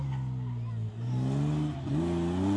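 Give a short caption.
Rally cars taken one after another through a tight bend, each engine revving hard and dropping through gear changes and lifts, with tyres skidding and squealing on the tarmac.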